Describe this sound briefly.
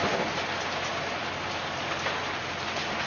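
Plasser & Theurer BDS 2000 E³ ballast regulating machine working along the track: a steady, dense rattle of ballast stones being pushed by its shoulder ploughs, over a low steady hum from the machine.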